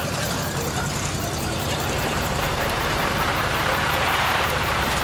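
A car engine running steadily with road noise, the noise building somewhat in the second half as the vehicle drives on.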